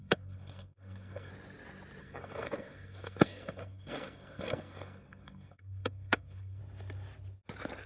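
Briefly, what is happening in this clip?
Hammer blows on metal staples being driven to pin down black plastic pipe. They come in quick runs of several strikes, each with a short metallic ring, over a steady low hum.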